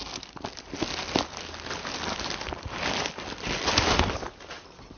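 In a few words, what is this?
plastic bag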